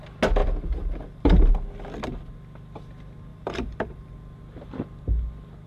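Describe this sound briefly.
Irregular knocks and clunks on a wooden deck as material and tools are handled and set down around a miter saw that is not running. About half a dozen sharp hits.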